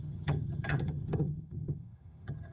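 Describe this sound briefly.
Scattered light clicks and taps of hands and a tool working the wiring inside a metal electrical panel box, over a steady low rumble.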